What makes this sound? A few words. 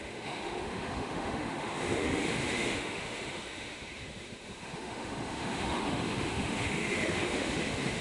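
ocean waves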